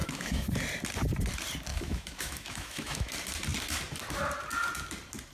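A large dog's claws clicking and tapping on a hardwood floor as it moves about playing, with several low thumps in the first second and a half.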